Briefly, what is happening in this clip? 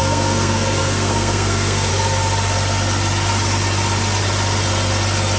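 New Holland tractor's diesel engine running steadily under load while pulling a tillage implement through a field, heard from the operator's seat; the engine note holds an even, unchanging pitch throughout.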